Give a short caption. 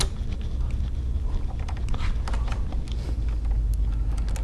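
Scattered light metallic clicks and taps of bolts being screwed into a Harley-Davidson Sportster engine, over a steady low hum.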